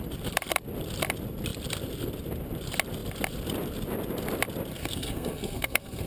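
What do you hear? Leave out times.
Downhill mountain bike descending a rough dirt and rock trail, heard up close on the rider: a steady, loud rumble of tyres and wind with frequent rattles and knocks over the bumps.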